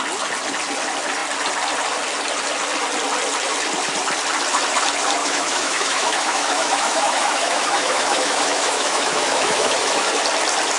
Dalfsen, The Netherlands - Fieldrecording At Huize Den Berg
Fieldrecording at the forest/estate of Huize Den Berg during Winter